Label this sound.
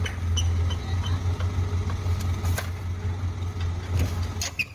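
truck engine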